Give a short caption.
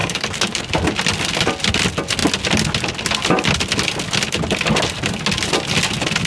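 Heavy rain pounding on a car's roof and windshield, heard from inside the car as a dense, unbroken patter of countless drops.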